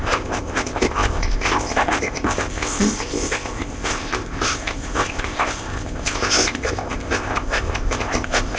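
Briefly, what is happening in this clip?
A person chewing a mouthful of food close to the microphone: a dense run of quick mouth clicks and smacks.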